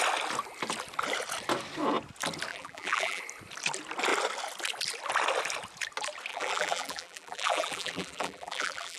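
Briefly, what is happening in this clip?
Water splashing and lapping against the hull of an inflatable kayak being paddled down a river, in irregular small splashes.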